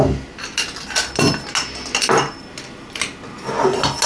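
Metal clinks and taps as a Sankey S-type keg spear is taken apart by hand: its stainless steel shaft, springs and valve parts knocking against each other. About half a dozen sharp knocks, a few with a short bright ring.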